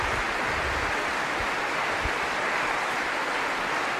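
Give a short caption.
Concert hall audience applauding steadily after a choral and orchestral performance.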